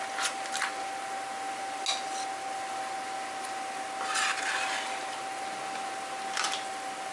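A few light clicks and a short scrape of a metal spatula against a baking tray as a portion of fish and potatoes is lifted onto a plate, over a faint steady hum.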